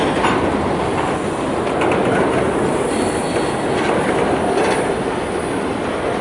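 Freight train of grain hopper cars rolling past close by: a steady rumble of steel wheels on rail with a few sharp clicks. Brief high-pitched wheel squeal comes in around the middle.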